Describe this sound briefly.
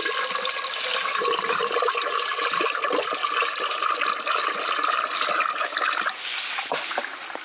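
Water pouring and splashing into a metal pot.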